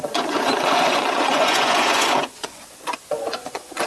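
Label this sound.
sewing machine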